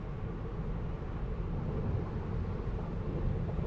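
Steady low road and tyre rumble inside the cabin of a Tesla Model 3 at highway speed; being electric, the car adds no engine note.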